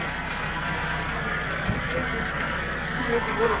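Farm diesel engine idling steadily, with a single knock about two seconds in and faint voices near the end.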